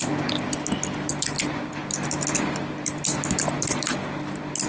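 Computer keyboard keys clicking as a terminal command is typed, in irregular runs of keystrokes with a pause of about a second in the middle. A faint steady low hum lies underneath.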